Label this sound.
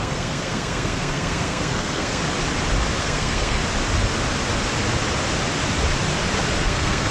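waterfall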